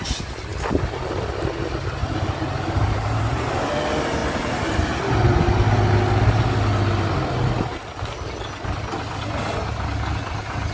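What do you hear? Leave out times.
Hyundai dump truck's diesel engine running as it backs up.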